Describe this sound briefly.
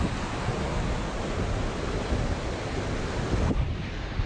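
Ocean surf breaking and washing up the sand, with wind buffeting the microphone.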